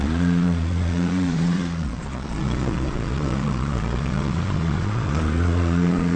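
Four-wheel drive's engine working hard up a steep, rutted dirt climb, its revs rising and falling over and over as the driver feeds and eases the throttle.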